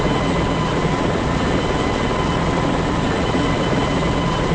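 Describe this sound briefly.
A whine rising steadily in pitch.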